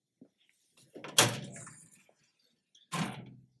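Lower front access door of an Epilog Helix laser engraver being pulled open: a faint click, then a sharp thud about one and a half seconds in that dies away, and a second thud near the end.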